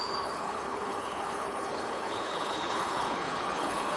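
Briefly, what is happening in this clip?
Motor scooter riding through city traffic, its engine running under steady road and wind noise, with other vehicles' horns tooting now and then.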